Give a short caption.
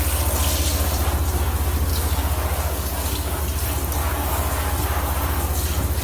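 Handheld shower head spraying water onto a Norwegian Forest Cat's fur in a bathtub: a steady hiss of running water.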